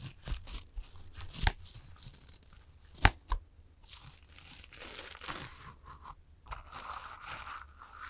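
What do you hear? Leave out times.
A black plastic handle end tapping and scraping directly on a clip-on microphone, giving sharp clicks and short scratches.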